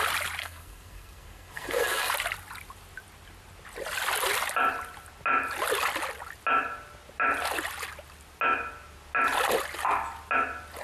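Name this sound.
water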